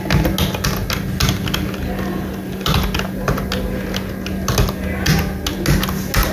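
Computer keyboard typing: an irregular run of short key clicks as a word is typed, over a faint steady hum.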